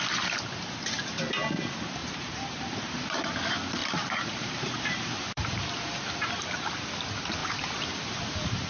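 Water poured into an aluminium basin, then a strainer-load of cuttlefish tipped into the water with a few sharp splashes and clatters about three and a half seconds in. After that, softer splashing as hands rub and swish the cuttlefish in the water to wash them.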